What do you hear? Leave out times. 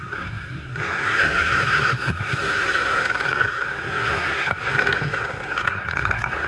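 Small dirt bike's engine revving up and down again and again while the bike is stuck in mud.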